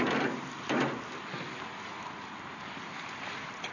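Wood fire burning under a pan on a wire-mesh grill, a steady low hiss with two short louder sounds in the first second and a faint click near the end.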